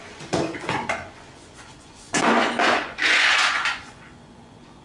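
Small beauty-product containers clinking and knocking as they are handled in and out of a drawer: a few light clicks, then two sharp knocks about two and a half seconds in, followed by a brief scraping rustle.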